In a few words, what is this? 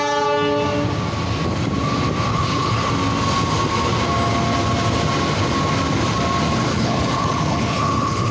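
train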